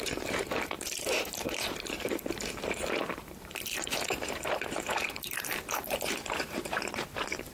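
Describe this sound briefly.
Close-miked eating sounds.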